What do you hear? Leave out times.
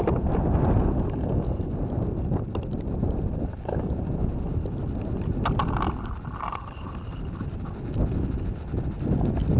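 Wind buffeting the microphone: a loud, gusting low rumble.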